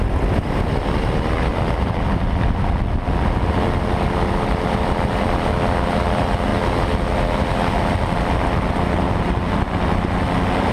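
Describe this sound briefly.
Airflow rushing past the open cockpit of a microlight trike with its engine off.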